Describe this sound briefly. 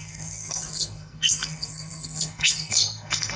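Infant macaque crying: a run of about six shrill, very high-pitched screams. The first sweeps sharply upward.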